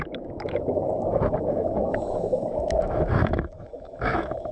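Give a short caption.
Turbulent waterfall water churning and gurgling, heard underwater through the camera's housing.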